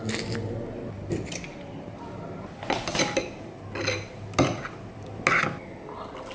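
A metal garlic press squeezing garlic into a small glass bowl, with a few light clicks, then a metal spoon stirring the runny sauce in the bowl, clinking sharply against the glass about six times.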